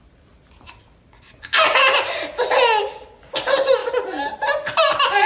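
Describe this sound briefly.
Toddler laughing hard.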